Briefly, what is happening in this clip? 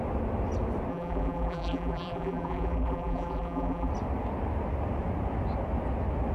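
Steady rumble of distant freeway traffic.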